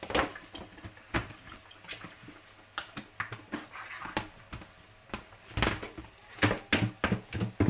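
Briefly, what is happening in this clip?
A utensil knocking and scraping in a frying pan on the stove while rice is stirred, with scattered clicks.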